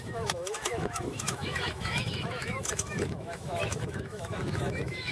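Indistinct calling voices of players and spectators at an outdoor youth soccer game, over a steady low rumble.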